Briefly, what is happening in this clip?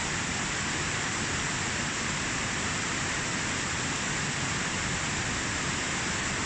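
Mountain cascade: white water tumbling over boulders in a steady, unbroken rush.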